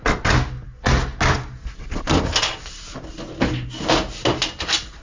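A run of a dozen or more sharp clicks and knocks, irregularly spaced, as the metal and plastic cover and trunking of a three-phase distribution board are handled.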